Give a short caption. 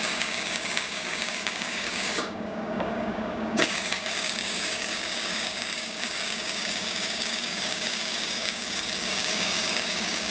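Hobart Handler 140 MIG welder tacking half-inch rebar stake pieces held in a vise.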